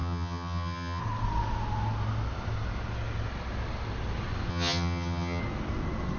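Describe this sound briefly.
City street traffic: a heavy road vehicle's engine rumbling as it passes.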